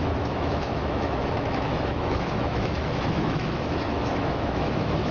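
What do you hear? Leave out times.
Inside a moving city transit bus: steady engine rumble and road noise from the bus in motion.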